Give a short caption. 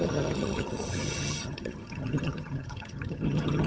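Scuba diver breathing through a regulator underwater.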